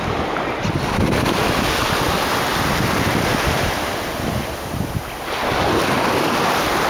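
Sea surf washing onto a beach, the wash swelling and easing, with wind buffeting the microphone. The wash eases briefly a little after halfway, then builds again.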